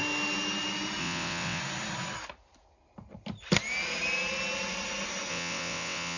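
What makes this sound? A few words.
cordless drill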